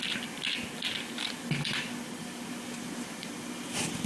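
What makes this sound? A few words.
handling noise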